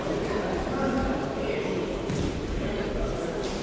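Indistinct chatter of many voices echoing in a large sports hall, with a few thuds as two judoka grapple on the mats.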